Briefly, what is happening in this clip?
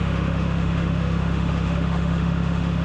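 A compact machine's engine cranks and starts.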